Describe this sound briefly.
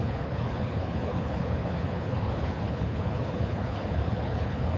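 Steady mechanical drone of running subway-station escalators, growing gradually louder.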